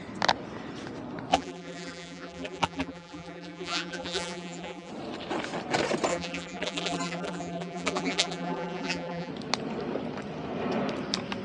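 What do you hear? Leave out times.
Scattered knocks, clicks and clatter of gear being handled aboard a small boat.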